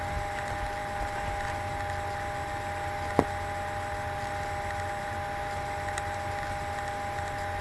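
Steady low hum and hiss with a faint steady whine, broken once by a single sharp click about three seconds in.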